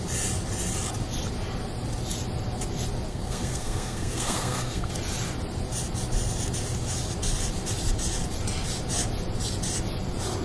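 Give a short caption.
Marker pen drawing on paper in short, irregular strokes.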